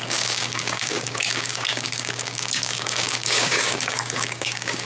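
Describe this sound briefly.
Close-miked chewing of a burger, with the paper wrapper crinkling in the hands: a steady run of small crackles and wet clicks.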